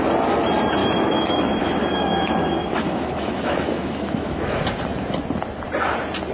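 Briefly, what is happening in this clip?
An electric-converted Jeep drives across snow, its tyres crunching.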